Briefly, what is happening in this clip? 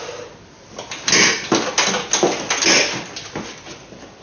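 30 kg hex dumbbells clanking and knocking as they are picked up and brought up to the shoulders for a seated press.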